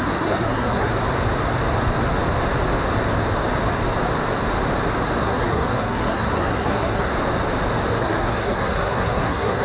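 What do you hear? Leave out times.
Steady rushing noise with a low hum underneath, from a river cruise boat's engine running and water moving around the hull in a lock chamber.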